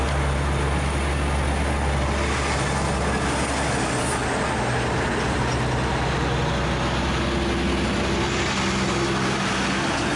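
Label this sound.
traffic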